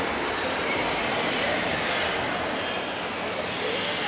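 Steady, even background noise of city street traffic.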